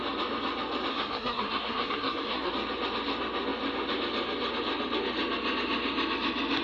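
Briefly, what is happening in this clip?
C&O J3a 4-8-4 No. 614 steam locomotive running at speed with its passenger train: a steady, dense rush of exhaust and running noise.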